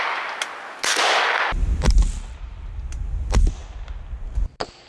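Colt 9mm AR-15 carbine firing through a YHM Sidewinder suppressor: a string of single semi-auto shots roughly a second apart, each a sharp crack with a short tail.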